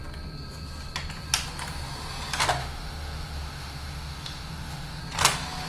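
A DVD player's disc-tray mechanism clicking four times, sharply and irregularly, over a steady electrical hum. The clicking comes as the tray misbehaves because of a misaligned tray sensor.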